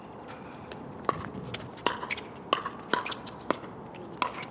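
Pickleball rally: paddles striking the hollow plastic ball in a quick exchange of sharp pops, roughly one every half second, starting about a second in.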